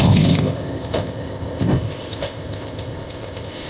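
Kitchen tap running into the sink, turned off about half a second in. A few light knocks follow.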